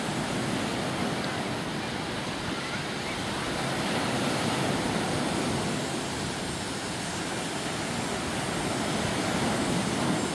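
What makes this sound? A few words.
lake waves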